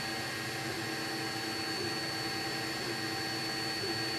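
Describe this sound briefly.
Qidi Tech X-One 3D printer running: a steady fan whir under the stepper motors' tones, which waver and shift in pitch as the print head moves.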